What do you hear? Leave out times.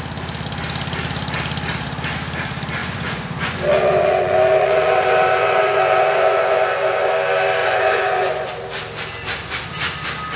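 Steam whistle of Southern Railway 2-8-0 #154, blown long, long, short, long: the standard grade-crossing signal as the locomotive approaches.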